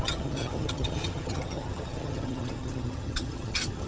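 Metal forks and spoons clinking lightly against ceramic plates, a few separate clinks, over a steady low background rumble.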